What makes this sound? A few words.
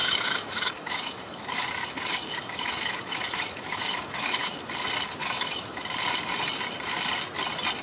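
woodworking tool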